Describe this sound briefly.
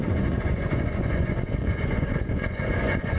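Quicksilver MXL Sport ultralight's two-stroke engine running under rough wind rush on a strut-mounted camera, with a few sharp knocks.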